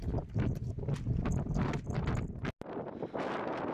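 Footsteps crunching and clattering on loose rock and scree, irregular knocks of boots and stones, over the rumble of wind on the microphone. About three-quarters of the way through the sound cuts out for an instant and gives way to a steadier wind hiss.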